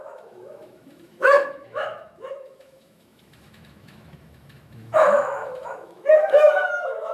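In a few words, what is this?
dog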